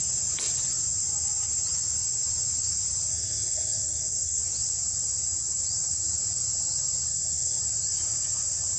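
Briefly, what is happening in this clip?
Steady, unbroken high-pitched insect chorus over a low rumble.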